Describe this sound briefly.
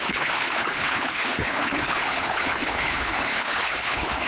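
Fountain water splashing and trickling steadily.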